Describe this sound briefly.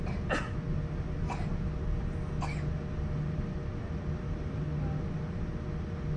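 Steady cabin rumble of a Boeing 787-10 taxiing, with a low hum and engine tones, heard from inside the passenger cabin.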